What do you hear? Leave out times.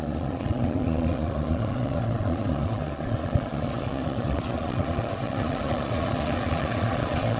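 Claas Lexion 550 combine harvester threshing wheat: a steady drone of engine and threshing machinery with a constant hum in it, slowly growing louder as the machine comes closer.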